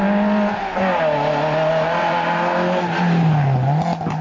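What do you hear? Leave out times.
Racing hatchback's engine at full throttle, rising in pitch and dropping sharply again and again as it is driven hard through the gears and corners.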